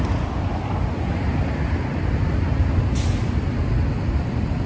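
Steady city traffic rumble, with a short hiss about three seconds in.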